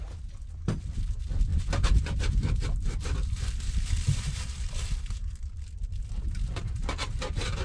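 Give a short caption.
Irregular clicks and knocks over a low, steady rumble.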